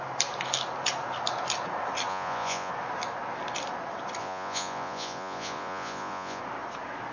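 Small hex driver turning out a bearing-cap screw from an Axial Wraith RC axle housing: a string of light clicks, about two a second, from the tool tip and screw as it is turned and regripped, over a faint steady hiss.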